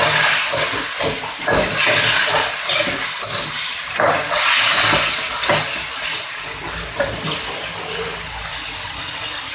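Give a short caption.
Metal spatula scraping and clanking against a steel wok while sliced meat fries in hot oil, with stretches of loud sizzling as the food is stirred.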